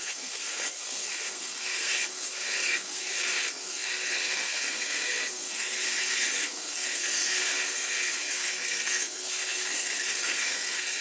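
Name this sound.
angle grinder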